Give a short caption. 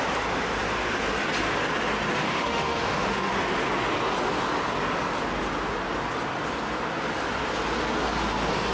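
Road traffic on a town street: cars driving past close by, a steady noise of tyres and engines.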